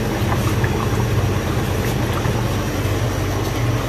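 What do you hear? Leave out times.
A pot of mutton korma simmering over a gas stove burner: a steady hiss with a low hum underneath.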